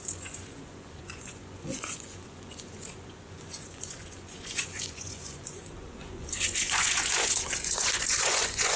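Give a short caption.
Plastic cling film crinkling as hands wrap a log of cookie dough. Scattered crackles come first.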